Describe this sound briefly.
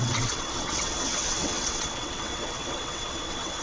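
Steady road and engine noise inside a moving car, with a faint steady high whine and a few faint clicks.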